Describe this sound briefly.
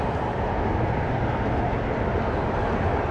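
Steady rumbling outdoor background noise with no distinct events.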